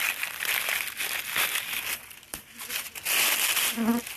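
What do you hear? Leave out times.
Dry leaf litter rustling and crackling as a hand digs in and pulls a porcini mushroom out of the ground.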